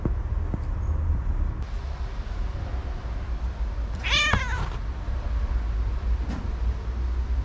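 A domestic cat meows once, a short call about four seconds in that rises and then falls in pitch. A steady low rumble runs underneath.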